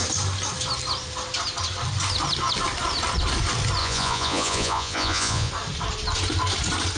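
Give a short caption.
Many birds calling at once: short high chirps and repeated cooing notes from caged birds, with chickens clucking, over a low rumble.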